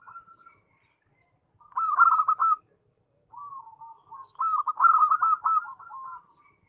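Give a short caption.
Zebra dove (perkutut) singing.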